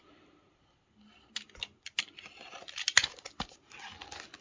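Black plastic mailing bag crinkling and tearing as it is handled and slit open with a box cutter. Quiet at first, then sharp crackles from about one and a half seconds in, loudest a little after three seconds.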